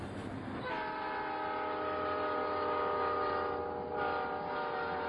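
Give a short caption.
HO-scale model freight train rolling on its track, a steady rumble with wheel clicks.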